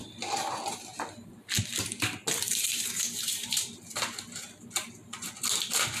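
Kitchen items being handled on a stovetop: a run of irregular clicks, knocks and rustles as boxes, cans and a plastic measuring cup are picked up and set down.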